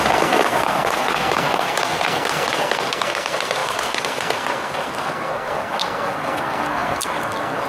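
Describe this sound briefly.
A swan taking off from the river.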